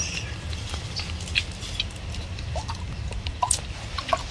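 Baby monkey giving several short high squeaks and whimpers, some sliding up in pitch, over a low steady rumble.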